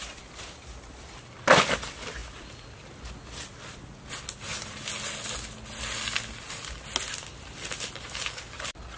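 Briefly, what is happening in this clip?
Dry sticks being handled: scattered sharp snaps and knocks of wood on wood, with dry leaf litter crunching and rustling in between.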